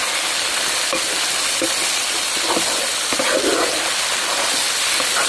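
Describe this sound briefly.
Onions and ground spices sizzling in hot oil in a metal kadai.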